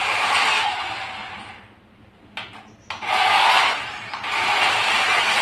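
Remote-control toy car's small electric motor and gears whirring as it drives across a stone tile floor. It runs in two surges with a lull and a couple of clicks in between, then runs steadily near the end.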